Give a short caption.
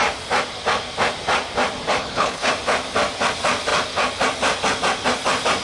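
SECR P Class 0-6-0 tank locomotive No.323 working a train under steam.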